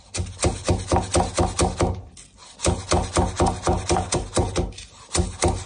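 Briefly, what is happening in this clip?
Chef's knife chopping green chillies on a cutting board.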